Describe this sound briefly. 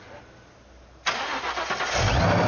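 Supercharged V8 of a 2016 Shelby Terlingua Mustang, fitted with a 2.9-litre Whipple twin-screw supercharger, being started.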